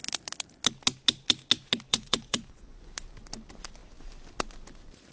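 Wood fire crackling, then a quick run of about nine sharp knocks, about five a second, as a knife blade strikes wood on a stump, with one more knock near the end.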